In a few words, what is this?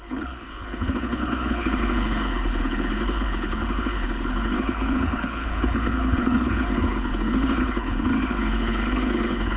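motorcycle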